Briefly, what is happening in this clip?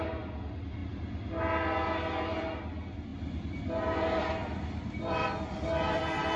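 GE diesel locomotive's air horn sounding a chord in four blasts, the last held longest, the warning pattern for a grade crossing.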